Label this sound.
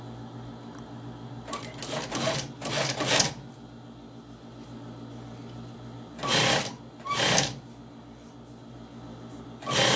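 sewing machine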